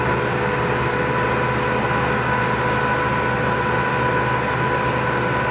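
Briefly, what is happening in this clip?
A reversing alarm beeps steadily over a low engine hum.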